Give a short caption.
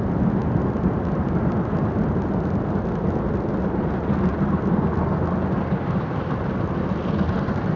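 Clan Line, a rebuilt Southern Railway Merchant Navy class three-cylinder steam locomotive, working a passenger train past.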